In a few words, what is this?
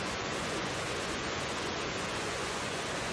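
waterfall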